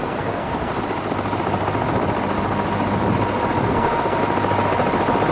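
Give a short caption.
Helicopter running on the ground with its rotor turning: a steady high turbine whine over a broad rushing noise.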